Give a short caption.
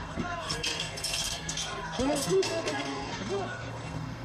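Scattered shouts and calls of spectators and young players across a youth football pitch, heard at a distance.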